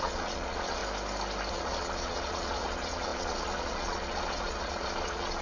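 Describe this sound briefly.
Lelit PL81T espresso machine's pump running steadily with a low hum while hot water flows through the group head, as the brew water holds about 96 °C.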